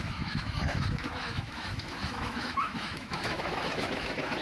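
Ducks' wings flapping in a quick run of beats as the flock flies down into the yard, with one short rising call about three seconds in.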